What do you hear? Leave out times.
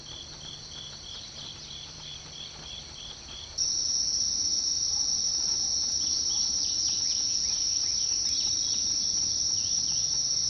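Chorus of crickets and other night insects.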